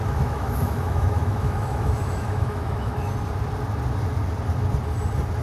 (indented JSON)
{
  "title": "Depo Nakladove nadrazi vrsovice",
  "date": "2010-06-16 16:42:00",
  "description": "nedaleko tocny na vrsovickem nakladovem nadrazi",
  "latitude": "50.06",
  "longitude": "14.46",
  "altitude": "210",
  "timezone": "Europe/Prague"
}